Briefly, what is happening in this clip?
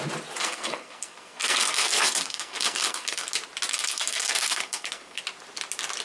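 Clear plastic bags holding plastic model-kit runners crinkling as they are handled, in bursts with short pauses between.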